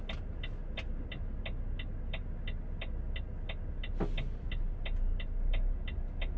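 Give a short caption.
Steady engine and road rumble inside a Volvo truck's cab under way.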